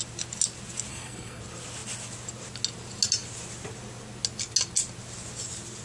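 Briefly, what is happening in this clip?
Small metal parts and a screwdriver clicking and knocking against the alternator's front end housing.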